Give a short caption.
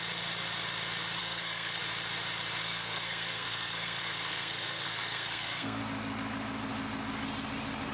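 Ford F-350 Super Duty pickup's engine idling steadily.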